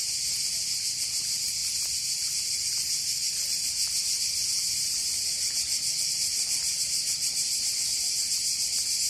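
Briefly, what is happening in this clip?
A steady, high-pitched chorus of cicadas buzzing without a break.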